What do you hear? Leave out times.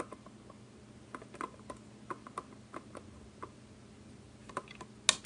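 Dial knob of a combination password locker clicking step by step as it is turned to enter a combination, in short runs of light clicks.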